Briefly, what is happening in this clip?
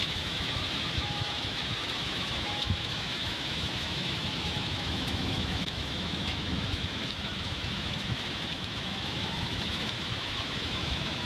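Heavy rain pouring steadily in a severe thunderstorm, with low rumbling underneath from wind and thunder.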